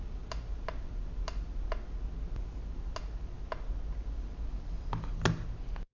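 Light, regular ticks about twice a second over a steady low hum, with a louder click near the end. The sound then cuts out completely for under a second.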